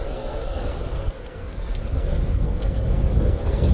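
Skateboard wheels rolling fast over asphalt: a loud, steady rough rumble with a faint constant hum above it.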